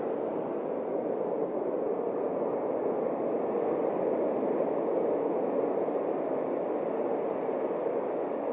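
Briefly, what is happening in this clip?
Steady roar of surf washing onto a beach.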